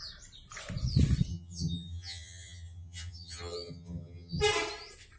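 Canaries chirping in short high calls, with a few soft bumps and a louder scratchy burst about three-quarters of the way through.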